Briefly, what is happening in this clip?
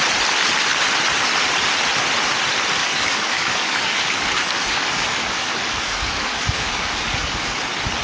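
Fountain jets spraying and splashing into a basin: a steady rush of falling water.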